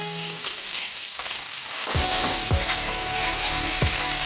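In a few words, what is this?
frying food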